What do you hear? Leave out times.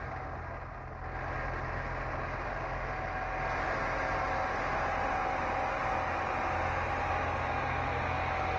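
PESA SA136 diesel railcar moving past close by, its diesel engine running with a steady low hum, a steady whine above it and the rumble of the train on the track.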